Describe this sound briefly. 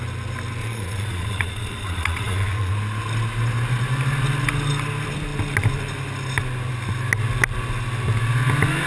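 Arctic Cat snowmobile engine running under way, the revs wandering.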